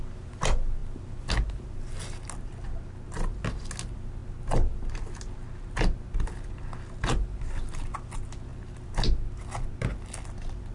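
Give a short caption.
Clear slime loaded with crushed coral eyeshadow and lipstick being poked, stretched and folded by hand, giving scattered sticky clicks and pops.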